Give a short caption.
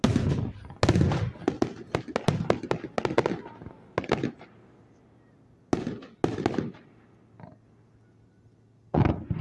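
Fireworks display.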